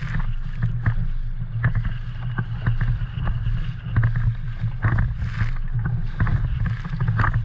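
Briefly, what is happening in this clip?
An inflatable sailing dinghy under way: wind rumbling steadily on the microphone, with many short slaps and splashes of water against the hull.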